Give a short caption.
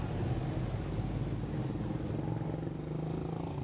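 Engine of the vehicle carrying the camera running steadily as it rides along a street, with road and traffic noise over it.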